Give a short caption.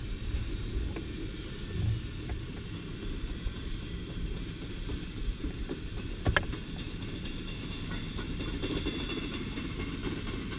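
Empty intermodal well cars of a CSX container train rolling past: a steady rumble of wheels on rail, broken by irregular clanks and thumps from the cars, with a faint high wheel squeal now and then.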